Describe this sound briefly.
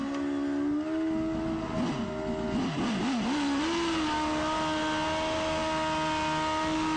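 Drag-racing motorcycle engines held at steady high revs, the pitch holding level and stepping up or down now and then.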